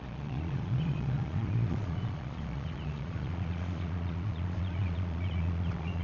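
Small birds chirping in short, quick notes over a steady low drone that swells up a little under half a second in and holds.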